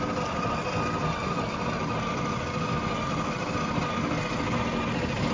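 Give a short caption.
Gmade GS02F Buffalo radio-controlled scale truck driving off-road, its electric motor and gear drive whining steadily.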